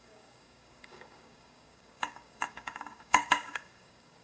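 A string of sharp knocks and clinks from a wooden spoon against a metal bowl and pan while thick ube halaya is scooped into the bowl. They come sparsely at first and then thicken into a rapid cluster, with the loudest two knocks a little after three seconds in.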